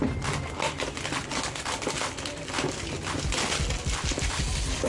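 Clear plastic shrink-wrap being peeled and pulled off a smartphone box, crinkling, with many short sharp crackles.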